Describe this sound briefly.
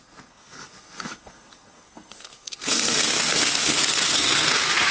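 Model J50 tank locomotive running on a model railway: the small electric motor buzzes and the wheels clatter on the track. The sound cuts off abruptly several times.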